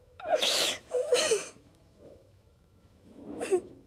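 A woman sobbing: two loud, breathy sobs in quick succession starting about half a second in, then a shorter sob near the end.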